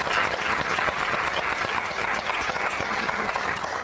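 Audience applauding, a dense patter of many hands clapping that gradually thins and fades toward the end.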